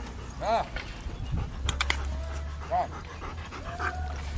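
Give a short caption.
Low rumbling handling noise from a phone pressed against a Bernese mountain dog's long coat, the fur brushing over the microphone.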